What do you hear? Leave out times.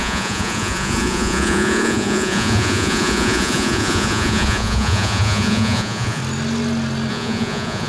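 Off-road vehicle engines running, revving up and down several times with a steadier stretch in between.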